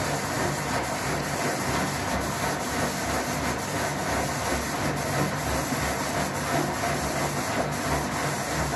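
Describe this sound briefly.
Gorenje SensoCare washing machine drum tumbling during a wash: the drum motor starts up.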